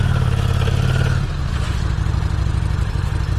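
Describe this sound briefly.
A vehicle engine running at low speed.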